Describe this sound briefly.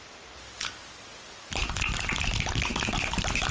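A few faint single clicks.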